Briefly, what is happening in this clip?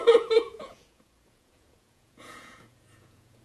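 A woman's breathy, gasping laughter muffled behind her hands, so close to sobbing that it is hard to tell laughing from crying.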